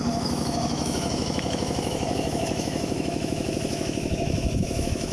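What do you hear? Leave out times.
A small engine running steadily.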